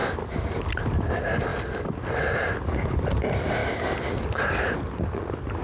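Horse and cattle moving about on dirt: a few scattered soft hoof knocks over a steady outdoor rustle.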